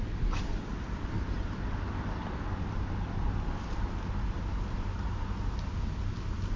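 Steady outdoor background rumble and hiss, with a couple of faint clicks, that cuts off abruptly near the end.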